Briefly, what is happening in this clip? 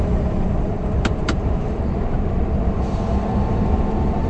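Scania R580's V8 diesel engine and tyre noise heard inside the cab of a truck under way, loaded to 36 tonnes. The engine's pitch rises and falls gently, with a few faint clicks.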